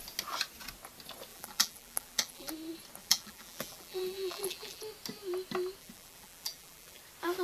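Small scattered clicks and taps of a charger cable and plug being handled and pushed into a power adapter, with a few short, low hummed murmurs in the middle.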